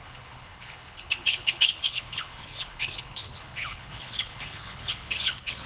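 A baby monkey giving rapid, high-pitched squeals, several a second, starting about a second in. Many of the squeals drop in pitch.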